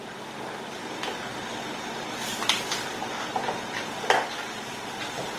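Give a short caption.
Small paper sachets of sprinkles being handled, giving a few short crinkles and clicks.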